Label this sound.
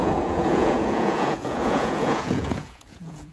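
snow shovel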